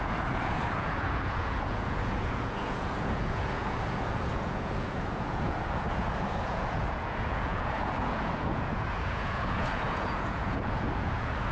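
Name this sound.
traffic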